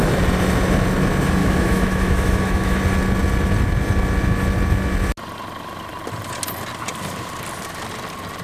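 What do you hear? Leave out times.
Water sloshing and splashing in a shallow creek with a few knocks.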